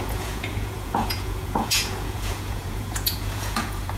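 Knife cutting cooked chicken breast on a chopping board: a handful of faint, light taps spread unevenly over the few seconds, with near silence between them.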